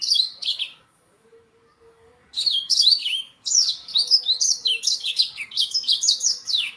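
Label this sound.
canary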